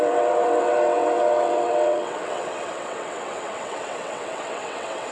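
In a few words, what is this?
train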